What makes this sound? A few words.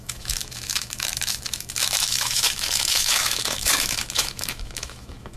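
card pack wrapper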